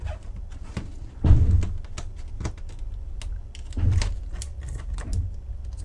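A thin metal tool prying a freshly milled copper-clad PCB off the tape that holds it to an acrylic sheet: scattered clicks, taps and scrapes, with a heavier bump about one and a half seconds in and a quick run of clicks near the end.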